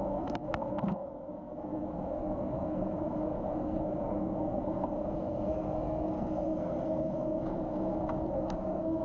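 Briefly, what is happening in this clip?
Riding noise from a bicycle on a rail trail: wind rushing over the microphone and tyres rolling, with a steady hum and a few sharp knocks from bumps.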